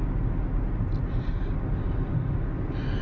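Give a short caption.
Car cabin noise: a steady low rumble of road and engine noise heard from inside the car.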